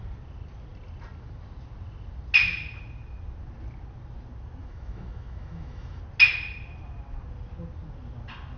room window, Gojo Guest House Annex, Kyoto - at 20:00, every night
every night, percussionist sounding the streets around, he says it is for good luck